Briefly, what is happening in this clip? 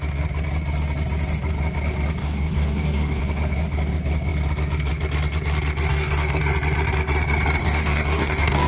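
Twin-turbo LS V8 of a Funco FD9 sand car idling steadily, a deep even rumble with no revs.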